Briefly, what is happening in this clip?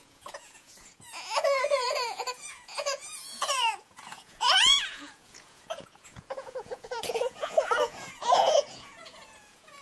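Baby laughing and babbling in short bursts, on and off, with quiet gaps between.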